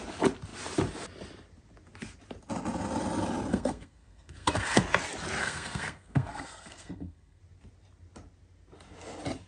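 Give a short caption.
A cardboard parcel being opened by hand.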